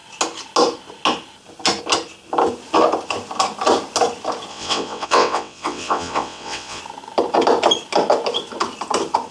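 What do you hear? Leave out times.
Scattered clicks, knocks and clatter of hand tools and wooden parts being handled on a workbench, including a screwdriver working in a wooden fence block and a metal bar clamp being fitted and tightened.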